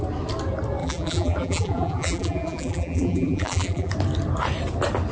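A man chewing and biting biryani, faint, with scattered small mouth clicks and smacks, the sharpest just over one and a half seconds in.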